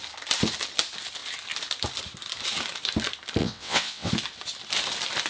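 Clear plastic bag crinkling and crackling as it is pulled open and instruction booklets are drawn out of it.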